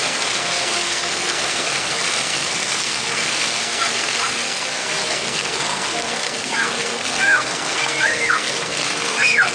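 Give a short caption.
Ground-level fountain jets of a splash pad spraying and splattering onto wet pavement, a steady rushing hiss.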